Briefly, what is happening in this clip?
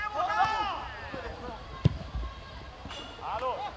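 Footballers shouting to each other across an outdoor pitch in short, loud calls.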